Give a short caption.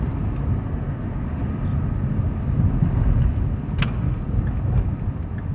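Car's engine and tyres heard from inside the cabin while driving.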